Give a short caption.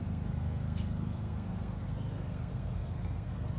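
Steady low rumble outdoors, with a few short, high bird chirps over it.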